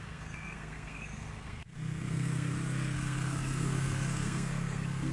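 A few short bird chirps over faint outdoor background, then, about one and a half seconds in, the steady low hum of a passing motor vehicle's engine, which slowly fades.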